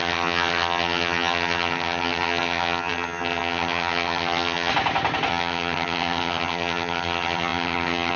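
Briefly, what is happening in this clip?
Diesel-powered circular sawmill running, the engine's steady rapid clatter driving a large circular blade through a teak log.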